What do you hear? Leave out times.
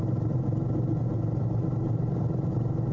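Robinson R44 helicopter hovering low, its rotor and piston engine making a steady, loud drone with a strong low hum.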